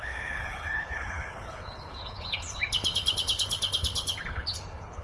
Suchy Las, field track - bird in action
a bird chirping away in a tree. i was able to hear it from a great distance and was determined to find it. since it didn't stop the call i tracked it within a few minutes.